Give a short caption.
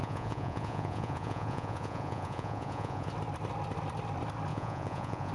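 A 1977 Suzuki GT750 'Water Buffalo' liquid-cooled two-stroke triple idling steadily, shortly after its spring start-up.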